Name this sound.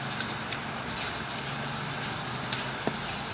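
rooster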